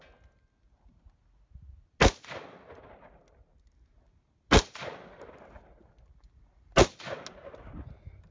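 Three AR-15 rifle shots about two and a half seconds apart, each loud crack trailing off in an echo.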